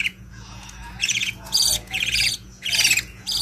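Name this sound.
budgerigar chick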